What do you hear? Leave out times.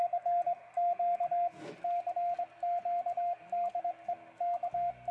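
CW sidetone from a Xiegu X5105 transceiver: a single steady beep keyed on and off in short and long Morse elements, dits and dahs, as the N6ARA TinyPaddle key is worked.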